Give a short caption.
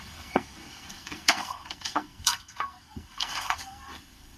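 Sharp clicks and knocks of a hand tool against the parts of a dismantled Stanley electric planer on a workbench.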